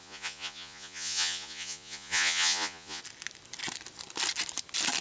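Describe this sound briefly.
Foil wrapper of a jumbo pack of Topps baseball cards crinkling and tearing open by hand: a run of irregular crackles.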